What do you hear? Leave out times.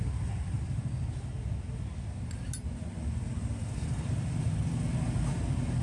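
Steady low rumble of road traffic.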